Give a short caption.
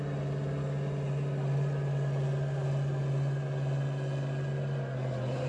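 Tatra 813 8x8 trial truck's diesel engine pulling hard under load up a steep dirt bank.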